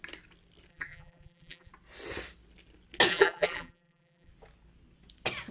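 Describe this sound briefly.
Spicy instant noodles being slurped and chewed close to the microphone, with a fork clinking and scraping on the plate. Several short coughs break through, set off by the chilli heat.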